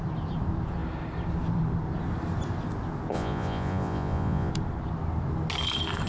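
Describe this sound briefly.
Low wind rumble on the microphone.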